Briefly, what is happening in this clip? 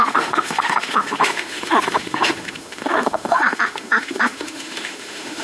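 A group of domestic ducks quacking rapidly, many calls overlapping.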